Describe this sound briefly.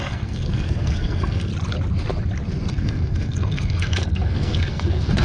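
Water sloshing and splashing as sockeye salmon are picked by hand out of a setnet gillnet, with a few sharper splashes, over a steady low rumble.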